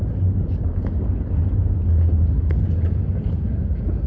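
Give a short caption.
Outdoor street ambience dominated by a steady low wind rumble on the microphone.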